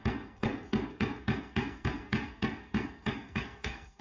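Steel claw hammer driving a nail into a wall: a steady run of about fourteen strikes, roughly three a second, with a louder final blow just before they stop.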